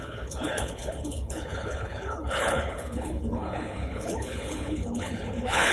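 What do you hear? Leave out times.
A man breathing hard through a resistance-band exercise.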